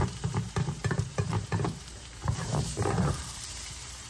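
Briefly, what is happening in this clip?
Eggs sizzling in a nonstick frying pan while a spatula stirs and scrapes them, knocking against the pan again and again.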